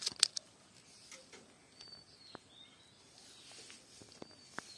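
A large tilapia flopping on grassy ground: a quick run of slaps and rustles in the first half-second, then a few single taps. Faint short bird chirps in the background.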